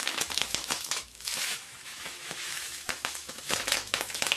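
Clear plastic bubble wrap being scrunched and twisted in the hands, crinkling with many sharp crackles.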